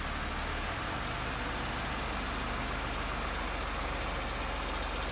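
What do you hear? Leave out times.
John Deere 4240's six-cylinder diesel engine running steadily and loud, close by, as the tractor pulls the roller crimper over.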